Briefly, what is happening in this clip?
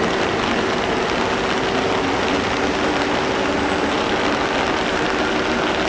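Steady rain falling around a railway station, with a constant hum and the faint electric whine of Keihin-Tohoku Line commuter trains' motors.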